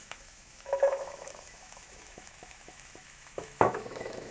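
Chopped garlic and ginger frying in oil in a nonstick pan with a light sizzle, stirred with a wooden spatula in small knocks and scrapes. Just before the end, chopped broccoli florets are tipped into the pan with a sharp clatter.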